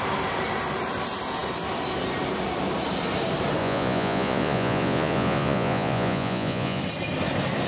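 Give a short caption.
Canadian National freight train passing on the mainline.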